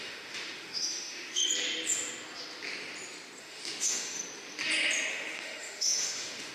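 A futsal game in play: players' shoes giving brief high squeaks on the court floor, with several sharp thuds of the ball being kicked and bounced.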